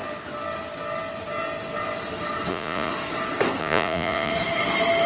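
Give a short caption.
A Japanese level-crossing warning bell ringing steadily as a Keikyu 1000-series stainless electric train approaches and passes close by. A rising whine is heard as the train comes in.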